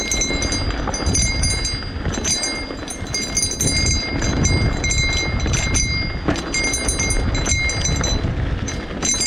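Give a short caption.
Continuous rattling and crunching of movement along a dirt trail.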